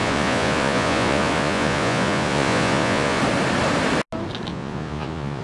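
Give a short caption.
Whitewater rapids rushing through a narrow rock channel: a loud, steady roar of water.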